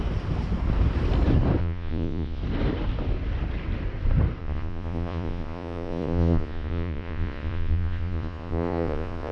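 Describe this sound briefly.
Wind rushing and buffeting over a skier's camera microphone during a fast downhill run, with skis scraping over hard-packed snow. The rush swells and fades as the skier turns.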